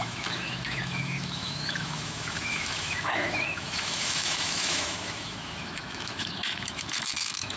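Small birds chirping over steady riverside background noise. From about two-thirds in comes a run of rustles and sharp knocks as the handheld camera brushes through grass stalks, the loudest knock just before the end.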